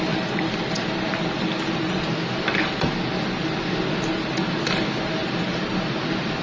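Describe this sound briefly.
A black cooking ladle stirring thick stew in a metal frying pan, knocking against the pan several times in short sharp clinks, over a steady background hiss and hum.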